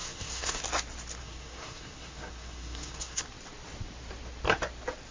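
A cardboard card box and the foil-wrapped card packs inside it being handled. There is a brief crinkling rustle in the first second, then a few light clicks and taps.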